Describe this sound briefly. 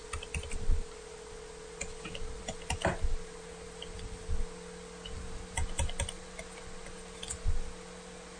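Stylus on a pen-tablet or touchscreen while handwriting: irregular light clicks and taps as strokes are made, with a faint steady hum underneath.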